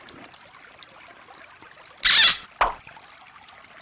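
Shallow stream trickling over rocks, a steady background rush of water. About two seconds in there is a brief loud burst of sound, followed by a short knock.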